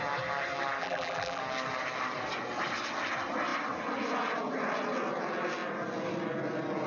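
Jet-assisted biplane under power in a steep climb. Its 450-horsepower piston engine and propeller drone steadily, with a rushing jet-engine hiss on top.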